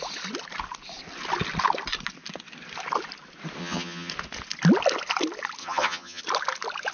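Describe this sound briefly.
Small brook trout splashing in shallow lake water as it is brought to a landing net, with irregular sloshes and drips.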